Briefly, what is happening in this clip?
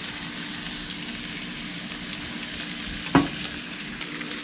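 Onions and oyster mushrooms sautéing in butter in a stainless steel skillet, sizzling loudly while being stirred with a silicone spatula.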